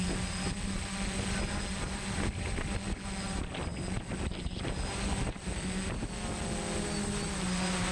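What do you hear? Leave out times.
Quadcopter drone's motors and propellers whirring, heard through its onboard camera, with wind on the microphone.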